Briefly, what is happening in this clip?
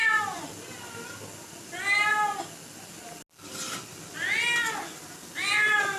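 A kitten meowing.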